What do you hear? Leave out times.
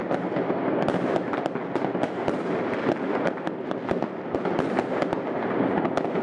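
Many fireworks and firecrackers going off at once: a dense, continuous barrage of bangs and crackles.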